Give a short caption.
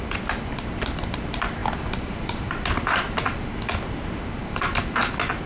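Computer keyboard keys pressed now and then, single clicks with a couple of quick runs of keystrokes, over a faint low hum.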